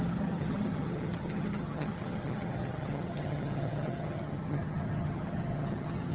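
Steady engine rumble and road noise of a moving vehicle, heard from on board, with a faint steady whine above it.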